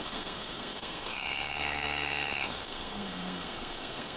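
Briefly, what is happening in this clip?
Tauros cattle lowing: a long moo that rises in pitch.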